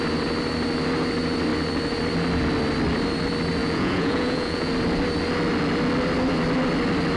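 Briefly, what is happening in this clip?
Syma X5C toy quadcopter's small electric motors and propellers whining loudly in flight, heard close up through its own onboard camera. The pitch wavers up and down again and again as the motors speed up and slow down.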